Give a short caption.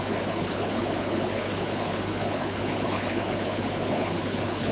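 Steady bubbling and water churn from an air-driven moving bed aquarium filter: air from the airline rises through the filter's ceramic media and is spat out of the top. A steady low hum runs beneath.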